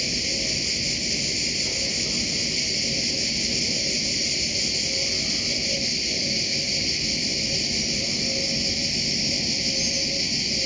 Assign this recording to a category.
Soundscapes > Nature